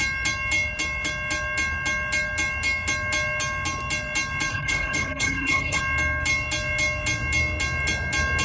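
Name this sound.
crossing bell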